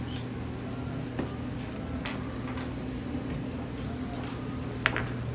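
Indoor room tone of a restaurant: a steady low hum with a few short, light clicks and taps, the sharpest about five seconds in.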